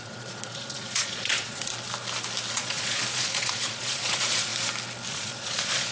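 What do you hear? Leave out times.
Plastic bubble wrap crinkling and foam packing peanuts rustling as a wrapped part is handled in and lifted from a shipping box, with many sharp crackles.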